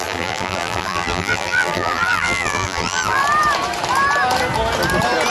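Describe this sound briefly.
Parade crowd's voices, overlapping calls and chatter, with the hooves of a carriage horse team clopping on the road as a horse-drawn coach passes.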